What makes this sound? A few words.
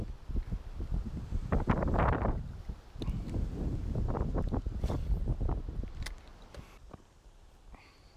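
wind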